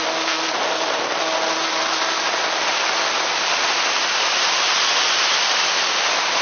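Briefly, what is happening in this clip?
Wind rushing over the onboard camera of an EasyGlider RC motor glider in flight, with the steady whine of its electric motor and propeller underneath.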